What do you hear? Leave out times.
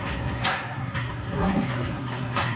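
Sows moving out of steel gestation crates: scattered knocks and metal clatter from the crate bars and gates, with grunting pigs, over a steady low hum.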